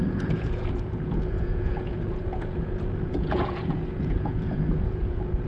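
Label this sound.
boat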